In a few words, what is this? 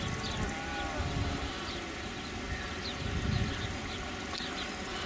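sheep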